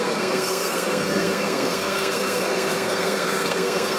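Shop vacuum running steadily, its hose nozzle sucking the leftover coffee beans out of an espresso grinder's bean hopper.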